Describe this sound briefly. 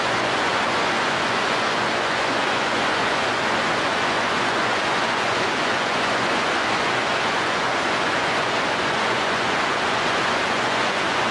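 A steady, even rushing noise with no breaks or changes in level.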